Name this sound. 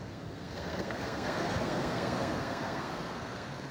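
ocean waves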